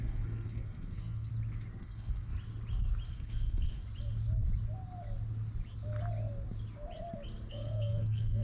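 Countryside ambience: insects trill steadily and high, and birds call in runs of short repeated notes, over a low steady rumble.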